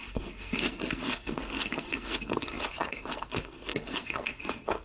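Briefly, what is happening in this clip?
Close-miked crunching and chewing of a black craquelin-topped cream puff (black crocan choux), its crisp crust crackling between the teeth.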